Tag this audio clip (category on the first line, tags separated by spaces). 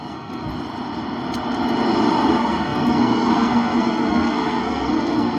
Sound effects > Vehicles
drive tram vehicle